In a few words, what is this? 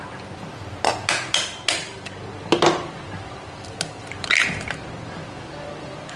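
egg cracking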